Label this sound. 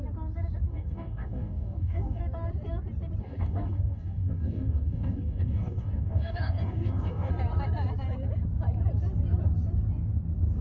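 cable car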